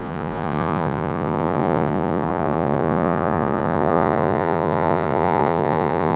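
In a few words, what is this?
passing noise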